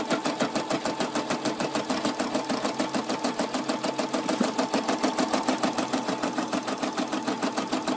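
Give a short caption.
Brother SE400 sewing-embroidery machine stitching out an embroidery design: a fast, steady rhythm of needle strokes.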